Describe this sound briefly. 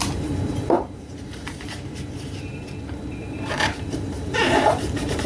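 Paper and card being handled at a table as a sticker is pressed and folded over a small paper card case: soft rustles and light taps.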